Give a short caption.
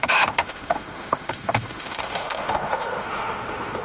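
Small scattered clicks and knocks of handling.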